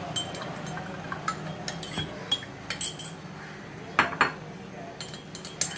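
Steel spoon stirring in a glass mug of milk, clinking against the glass in a run of light, irregular clicks. The loudest knock comes about four seconds in, over a faint steady low hum.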